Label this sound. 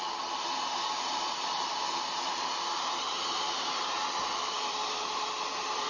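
hair dryer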